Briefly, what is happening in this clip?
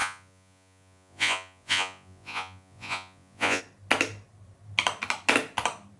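Typing on a Keychron K2 mechanical keyboard with Gateron Red linear switches.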